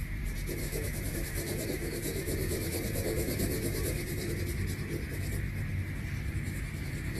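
A red wax crayon rubbing back and forth on a paper cutout, colouring it in with a steady run of quick strokes.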